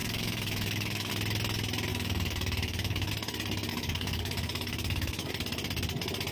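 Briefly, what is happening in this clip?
Tow boat's engine running steadily at speed, under a constant rush of wind and water spray.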